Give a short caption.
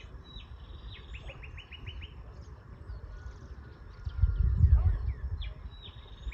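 Several wild birds calling and singing, with repeated chirps and fast trilled phrases.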